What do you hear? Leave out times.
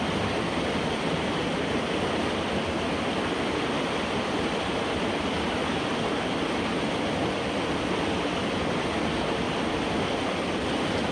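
Floodwater rushing steadily through a corrugated metal culvert pipe, splashing around a person crouched in it. This is backed-up water draining through now that the beaver dam blocking the pipe is being pulled out.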